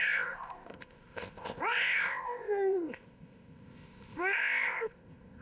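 A cat meowing three times, drawn-out meows that rise and then fall in pitch; the middle one is the longest.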